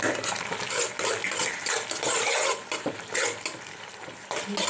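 Steel spoon scraping and stirring diced onion and capsicum around a dark pan in irregular strokes, over a soft sizzle of vegetables frying in sauce.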